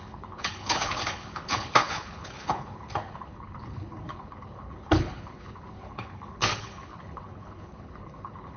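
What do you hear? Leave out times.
Hands handling small kitchen items and a packet of electrolyte powder on a counter.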